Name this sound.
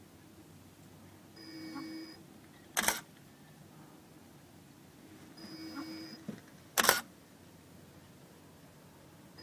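camera shutter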